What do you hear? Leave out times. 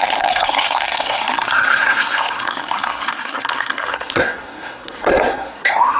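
Fresh vegetable juice pouring from a juicer's spout into a glass mug, a running stream with a tone that rises slowly as the mug fills.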